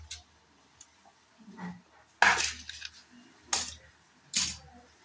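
A kitchen knife and a steel plate clinking as they are handled and set down on a stone countertop: three sharp clinks, the first, about two and a half seconds in, the loudest, with a few lighter knocks between.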